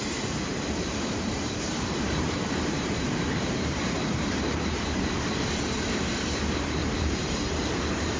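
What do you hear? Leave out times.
Union Pacific intermodal freight cars rolling steadily past: a continuous rumble and rattle of steel wheels on rail, with thin, high wheel squeals now and then.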